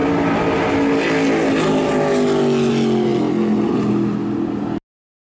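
Stock car's V8 engine running at speed on the track, its pitch falling steadily from about one and a half seconds in as it goes by. The sound cuts off abruptly about four and a half seconds in.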